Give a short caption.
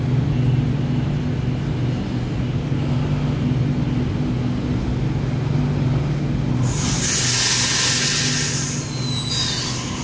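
Double-deck electric passenger train standing at a platform with its equipment humming steadily.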